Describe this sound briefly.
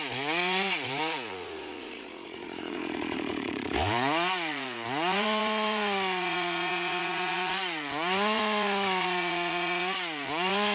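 Stihl MS 382 two-stroke chainsaw ripping a plank lengthwise into boards.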